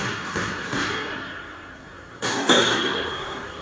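Squash rally: a series of sharp, echoing knocks of the ball off racket, walls and floor, with a louder pair of hits about two and a half seconds in. A short squeak of a shoe on the wooden floor comes near the end.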